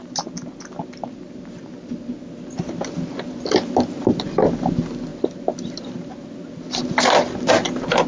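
A Minuet kitten licking and chewing at silvervine sprinkled on a corrugated cardboard scratcher and rubbing against it: irregular crunching, clicking and scraping, busiest around three and a half seconds in and again near the end.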